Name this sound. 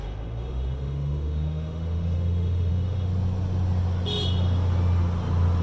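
car horn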